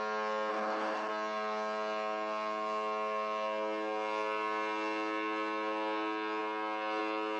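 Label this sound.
ship horn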